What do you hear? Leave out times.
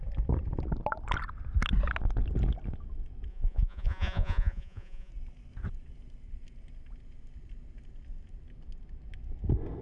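Underwater sound heard through the camera.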